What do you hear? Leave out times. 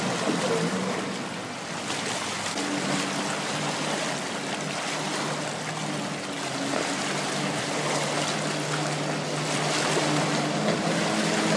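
Jet ski engine running hard out on the water.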